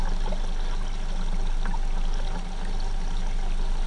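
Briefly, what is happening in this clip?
Water lapping on a small aluminium fishing boat's hull over a steady low hum.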